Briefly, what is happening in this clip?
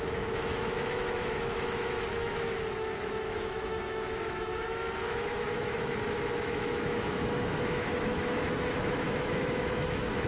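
ZMR250 FPV quadcopter's brushless motors and 5x4 propellers whining steadily in flight, the pitch wavering slightly with throttle, heard through the onboard camera with low wind rumble.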